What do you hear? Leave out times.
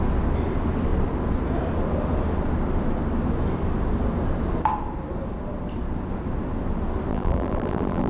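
Crickets chirping steadily at a high pitch.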